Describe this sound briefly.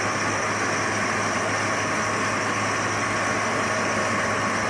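Diesel railcar of the narrow-gauge Zillertalbahn running along the line: a steady engine drone over running noise.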